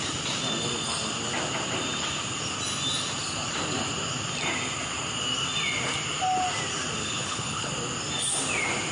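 Outdoor ambience with a steady insect drone and a run of short high chirps that fall in pitch, repeating about once a second in the second half. A brief sharp hiss comes about eight and a half seconds in.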